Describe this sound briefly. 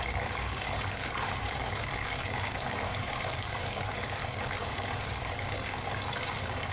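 Tabletop fountain water falling in thin streams from three spouts and splashing steadily into its basin.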